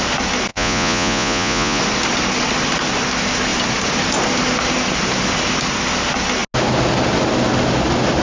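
Steady rush of rain and running water with scattered small drips and ticks. The sound drops out for an instant twice, and after the second break it is fuller, with more low rumble.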